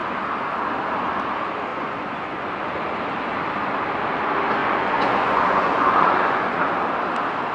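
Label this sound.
road traffic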